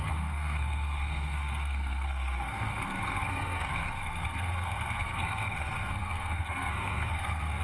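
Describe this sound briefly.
Sandrail's engine running under way.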